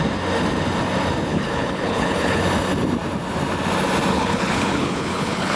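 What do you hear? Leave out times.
Northern Ireland Railways Class 3000 diesel multiple unit running past close by, its underfloor diesel engines humming and its wheels running on the rails.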